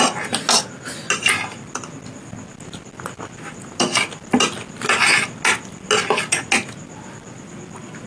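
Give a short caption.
Metal fork and spoon clinking and scraping against a plate, in irregular clusters of sharp clicks with short pauses between, as the last noodles are gathered from the nearly empty plate.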